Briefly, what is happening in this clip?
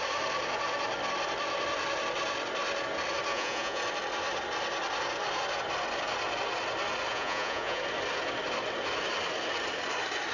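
Harbor Freight mini metal lathe taking a turning pass on a steel bar under auto feed: the spindle, change gears and leadscrew running while the tool cuts, a steady whirring noise with a faint whine.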